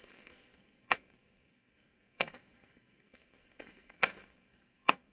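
Four faint clicks of a stylus tapping the glass of an interactive display board while writing, spaced a second or more apart, over near silence.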